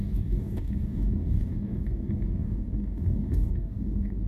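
Steady low rumble inside a car's cabin, the engine and road noise of a car on the move, with a few faint light ticks.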